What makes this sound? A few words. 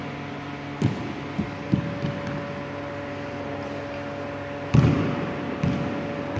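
ball impacts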